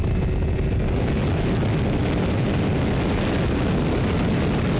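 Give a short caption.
Wind rushing over the onboard microphone of a Honda CBR600RR at road speed, with its inline-four engine running beneath; the wind noise swells and eases a few times.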